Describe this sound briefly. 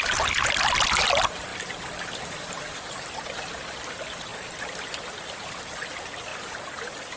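Small creek trickling and babbling steadily.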